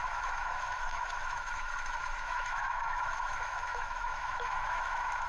Rīga, Latvia, water canal
Hydrophone recording of Riga canal.